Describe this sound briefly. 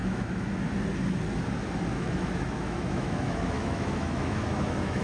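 Steady low drone of a large container ship's engine and machinery, with a constant hum over a broad rumble, carried through the hull into the galley.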